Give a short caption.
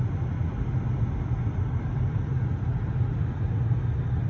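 Steady low rumble of a car engine idling, with no distinct bird calls over it.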